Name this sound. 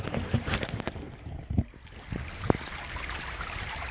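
flowing water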